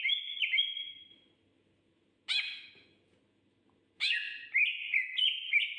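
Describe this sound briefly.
A cucak ijo (greater green leafbird) singing.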